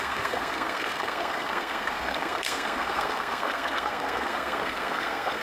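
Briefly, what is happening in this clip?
Steady rushing of a rocky forest stream.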